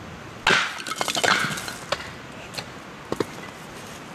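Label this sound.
wood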